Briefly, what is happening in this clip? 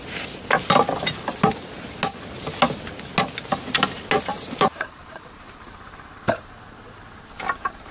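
Wooden sticks and poles knocking and clacking as they are handled and fitted into a frame.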